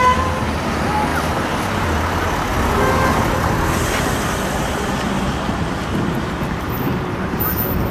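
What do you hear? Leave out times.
Passing road traffic with cars sounding their horns in support.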